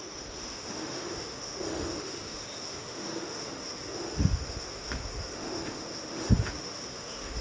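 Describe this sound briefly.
Steady high-pitched chorus of insects such as crickets or cicadas, unbroken throughout. Faint rustling and a few soft knocks sound underneath.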